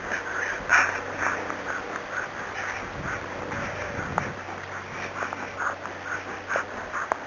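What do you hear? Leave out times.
A horse walking on a grass verge, heard from the saddle.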